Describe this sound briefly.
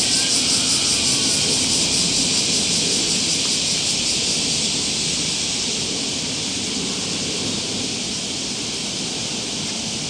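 Steady outdoor background noise: a continuous high, hissing buzz with a faint low rumble underneath, unchanging throughout.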